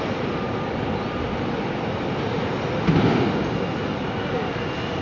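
Aircraft engines running steadily at the airport, with faint steady whining tones in the noise. A sudden thump about two and a half seconds in.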